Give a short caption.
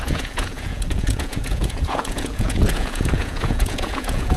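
Mountain bike rolling over a rough dirt trail: many quick clicks and knocks of the bike rattling over bumps, over a heavy, uneven low rumble of wind on the microphone.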